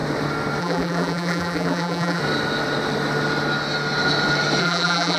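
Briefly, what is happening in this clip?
Boat motor running at a steady speed with water rushing along the hull.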